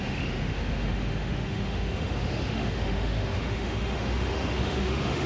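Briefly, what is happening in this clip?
Scania articulated bus's diesel engine running as the bus pulls away from the platform.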